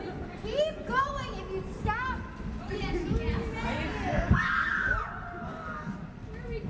S.S. City of Milwaukee Carferry Museum, Arthur St., Manistee, MI, USA - Ghost Ship Audience (Car Deck)
Young teenagers pass through section of haunted attraction, held aboard retired railroad car ferry (built in 1931), now operating as a maritime museum. Recorded on the car deck, steel interior. Stereo mic (Audio-Technica, AT-822), recorded via Sony MD (MZ-NF810).